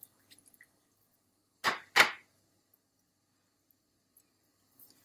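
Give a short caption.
Wooden spoon working in a pot of pumpkin soup: soaked barley is scraped from a glass jar into the broth and stirred.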